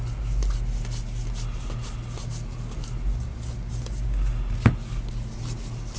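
Baseball trading cards being sorted by hand, with light papery flicks and slides as each card is slipped from the front of the stack to the back. There is a steady low hum underneath, and one sharper click about five seconds in.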